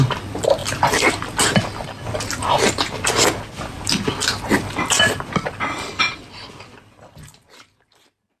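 Close-up mouth sounds of eating: slurping spicy chili broth from a wooden spoon and chewing boiled egg, in irregular wet smacks and slurps. The sounds die away about seven seconds in and stop.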